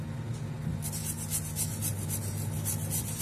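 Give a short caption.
Garlic cloves rubbed quickly back and forth on a flat stainless steel grater, a rhythmic rasping of many short strokes.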